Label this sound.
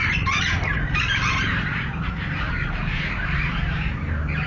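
myna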